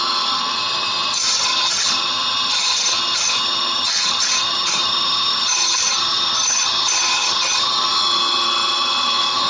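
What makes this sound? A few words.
chain sharpener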